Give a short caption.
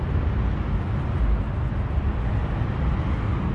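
Steady road traffic on a busy city road: cars, auto-rickshaws and motorcycles running past in a continuous rumble.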